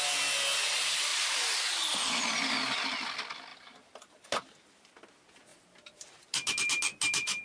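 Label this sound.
power tool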